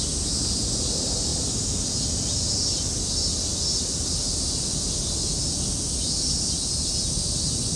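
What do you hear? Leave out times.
Steady outdoor ambience: insects chirring in a continuous high, rapidly pulsing drone, over a low rumble.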